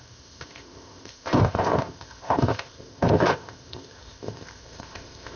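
Handling noise from tying live crabs in a small boat: a few knocks and scrapes against the boat's hull, the three loudest about one and a half, two and a half and three and a quarter seconds in, with lighter ticks between.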